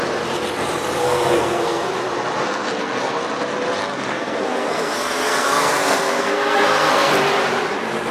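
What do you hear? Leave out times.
A field of late model stock cars racing, several engines sounding together and rising and falling in pitch as the cars pass.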